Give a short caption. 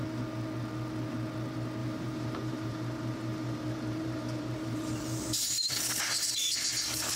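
Steady machine hum made of several fixed tones.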